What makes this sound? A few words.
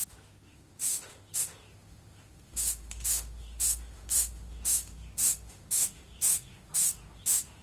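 spray can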